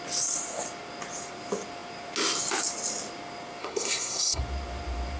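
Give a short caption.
Utensil scooping meringue into a stainless steel mixing bowl: light scrapes and taps against the metal.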